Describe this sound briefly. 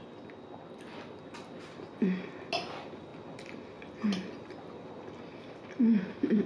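Close-miked eating sounds: a metal fork clicking against a plate, with chewing and wet mouth noises on a meal of corned beef, cabbage and potatoes. They come in short scattered bursts.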